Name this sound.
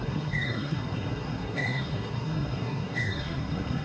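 bird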